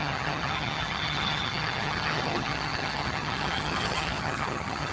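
Steady wind rush on the microphone with road and traffic noise from riding in the open along a busy road among motorbikes and scooters.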